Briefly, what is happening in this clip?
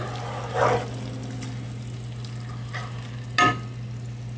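Ground pork cooking in a little water in a frying pan, a faint sizzle, stirred with a wooden spoon over a steady low hum.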